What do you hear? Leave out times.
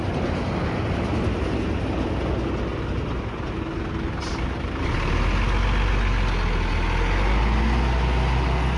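Hino FM1J truck's diesel engine running as the truck creeps forward and back.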